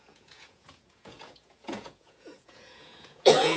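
A person coughing: one loud cough burst near the end, after a few faint short sounds.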